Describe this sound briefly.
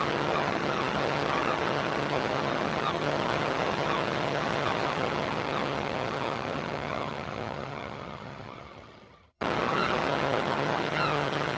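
Steady rush of sea water and wind from a sailboat under way, with scattered short high chirps.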